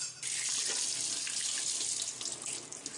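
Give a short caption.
Scattered sharp clicks and clatter.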